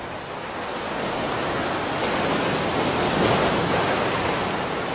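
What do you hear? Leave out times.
Ocean surf.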